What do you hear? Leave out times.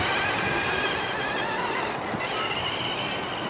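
Kyosho Ultima 2WD electric RC buggy running on a dirt track, its motor whine rising and falling in pitch as it accelerates and slows.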